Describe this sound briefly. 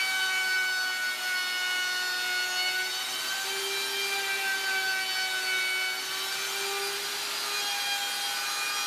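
DeWalt handheld router running and cutting into a high-density polyethylene cutting board. It gives a steady high whine that wavers slightly in pitch as the bit is pushed through the plastic.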